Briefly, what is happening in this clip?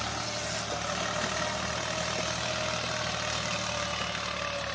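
Swaraj tractor's diesel engine working hard as it pulls a loaded trolley up a dirt slope.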